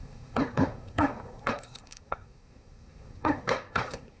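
Round wooden mallet striking a chisel, chopping into mahogany to clear the waste of a wooden hinge's tooth. About nine sharp knocks come in two groups, with a pause of about a second between them.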